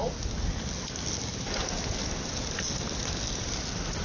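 Wood campfire burning, crackling with a few scattered sharp pops over a steady hiss.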